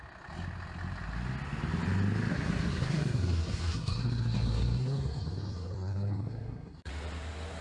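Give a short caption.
Heavy trucks' diesel engines, V8s with custom exhaust pipes, revving and pulling past one after another.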